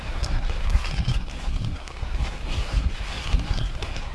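Wind from an electric fan buffeting the microphone as a loud, steady low rumble, over plastic bags crinkling with short crackles as ice cubes are handled.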